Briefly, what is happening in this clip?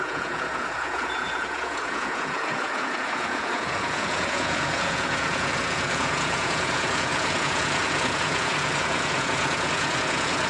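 Steady running noise of a heavy truck.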